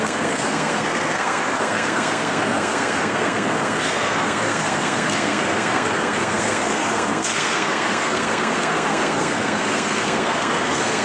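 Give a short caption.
Steady, loud ice-rink noise from a hockey game in play: skates and sticks on the ice with arena background.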